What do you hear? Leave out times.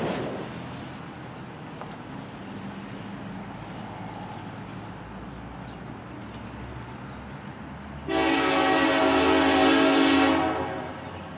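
Air horn of an Arkansas & Missouri EMD SD70ACe diesel locomotive sounding several loud blasts for a grade crossing as it approaches.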